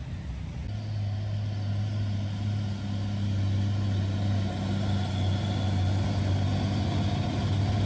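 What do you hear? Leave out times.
Diesel engines of heavy truck-and-trailer rigs loaded with sugarcane, labouring steadily up a hill in a low gear.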